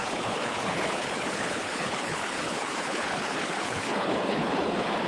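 A small rocky forest stream running over stones in shallow rapids: a steady sound of flowing, splashing water.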